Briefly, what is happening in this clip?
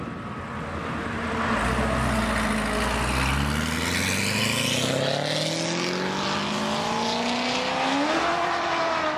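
A string of supercars, among them a Lamborghini Aventador, a C7 Corvette Z06 and a Ferrari 458, accelerating hard past one after another. Each engine note climbs in pitch, drops at a quick upshift and climbs again.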